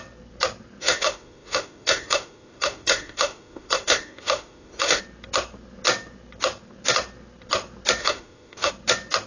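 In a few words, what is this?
clicks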